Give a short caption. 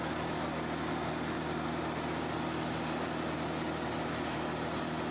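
Van's RV-6 single-engine light aircraft's piston engine and propeller running steadily in level flight, heard inside the cockpit as a constant drone with a rushing noise over it. Pitch and loudness do not change.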